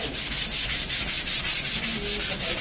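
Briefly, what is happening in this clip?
Sandpaper rubbed by hand over a varnished wooden tabletop in steady, quick back-and-forth strokes.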